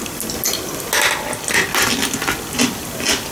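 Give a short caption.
Close-up eating sounds: sushi rolls being chewed, with chopsticks tapping and picking at a plastic takeaway tray. Irregular sharp clicks and crackles, bunched in a few busier spells.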